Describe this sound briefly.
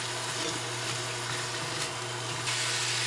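Thin slices of meat frying in a nonstick pan, turned with tongs that click against the pan, over a steady low hum.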